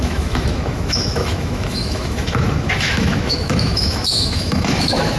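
Basketball bouncing on a hard outdoor court as a player dribbles: a run of irregular thumps starting a little before halfway. Short high squeaks of sneakers on the court are mixed in.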